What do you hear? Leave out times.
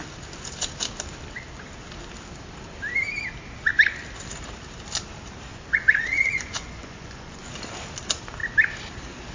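Goslings peeping now and then with short, arched calls, over scattered crisp clicks and crunches of their bills tearing and pecking at a napa cabbage leaf.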